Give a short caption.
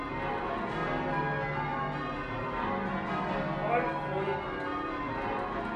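The ring of twelve church bells at St Sepulchre-without-Newgate, tenor 28-2-16 cwt in C sharp, ringing changes.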